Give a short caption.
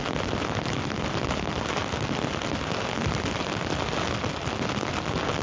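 Light rain pattering steadily, with many separate drops ticking sharply over the even hiss.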